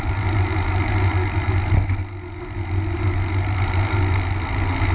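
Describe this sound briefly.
Steady wind noise buffeting the microphone of a camera on a moving mountain bike, mixed with the hum of knobby tyres rolling on asphalt.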